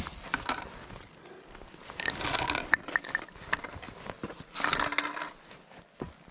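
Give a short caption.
Footsteps crunching and scraping on a gritty trail, coming in uneven bursts.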